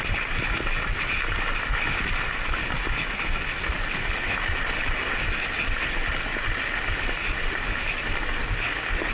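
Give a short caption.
Fat bike riding on a packed snow trail: the wide tyres rolling over snow with a steady rushing noise and a low rumble.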